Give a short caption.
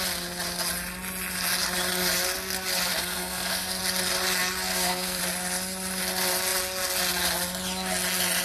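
Electric brush cutter running steadily through dense, tall weeds, its motor hum sagging briefly in pitch again and again as the cutting head bites into the growth, over the swish of cut grass.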